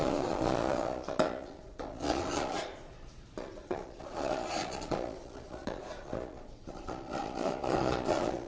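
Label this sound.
scriber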